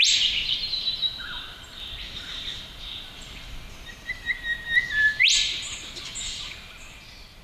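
Birds calling in bushland: a sharp, whip-like call that sweeps steeply upward sounds twice, about five seconds apart, over a faint steady high-pitched background of bird or insect calls.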